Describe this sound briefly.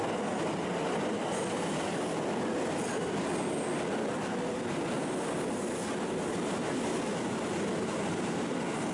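JR West 225-5000 and 223-2500 series electric train pulling out of the platform, its cars rolling past with steady wheel-on-rail noise.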